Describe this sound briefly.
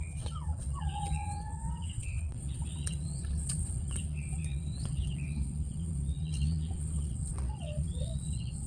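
Outdoor countryside ambience: small birds chirping over and over in short rising calls, over a steady high-pitched insect drone.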